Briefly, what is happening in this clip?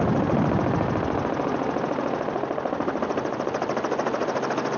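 Helicopter running steadily: engine and rotor noise heard from aboard the helicopter.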